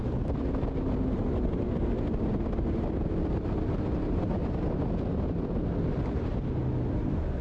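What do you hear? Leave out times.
Bass boat running across open water on its 250-horsepower outboard: a steady engine drone under wind buffeting the microphone.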